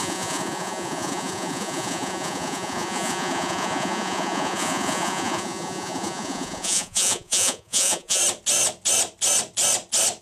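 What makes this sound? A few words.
power tool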